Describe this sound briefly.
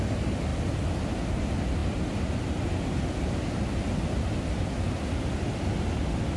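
Whitewater cascading through a narrow rock gorge.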